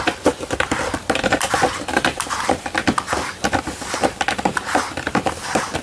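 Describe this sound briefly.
Pet brush being drawn through a cat's fur.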